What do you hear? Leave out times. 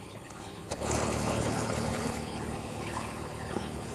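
Hot tea poured from a height out of a brass vessel into a glass.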